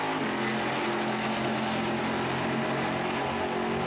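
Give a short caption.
Two drag-racing cars launching from the starting line. Heavy low engine note.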